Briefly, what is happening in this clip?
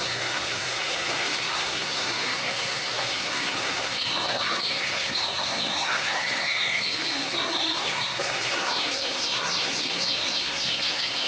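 Steady rush of running water from an aviary water feature.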